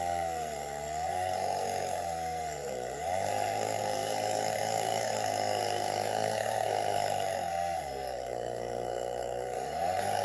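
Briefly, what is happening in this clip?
Chainsaw in an Alaskan mill ripping lengthwise through an oak stump, running steadily under load.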